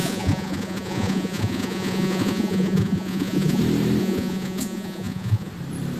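A car driving along a wet street, heard from inside the car: the engine hums as it pulls along, over the hiss of the road.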